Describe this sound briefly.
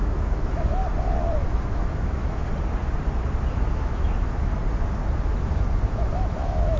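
Steady low outdoor rumble.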